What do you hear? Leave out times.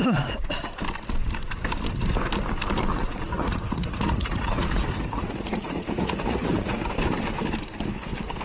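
Mountain bike rolling down a rough, rocky dirt trail: the tyres crunch steadily over gravel and stones, and the bike knocks and rattles in quick, uneven clatters as it drops over rocks.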